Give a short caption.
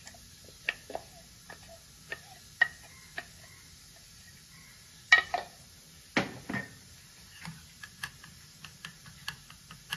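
Metal wire whisk beating yogurt in a bowl.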